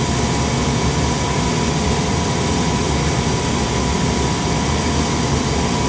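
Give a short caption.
Steady whir of equipment running in a jet's cockpit during a pitot-static test, an even hiss with a few faint, high, steady tones.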